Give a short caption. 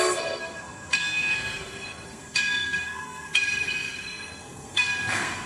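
Steam locomotive whistle sounding the grade-crossing signal: two long blasts, a short one and a final long one, a chord of several tones with steam hiss.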